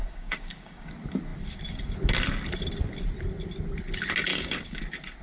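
Clinks and rattles of fishing gear being handled on a plastic kayak, with two louder, longer rattling bursts about two and four seconds in.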